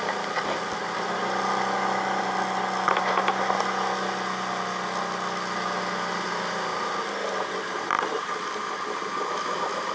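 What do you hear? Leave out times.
ATV engines running at low, fairly steady revs, their pitch sagging and picking up a little, as the machines churn slowly through deep mud and water. Three short sharp knocks stand out.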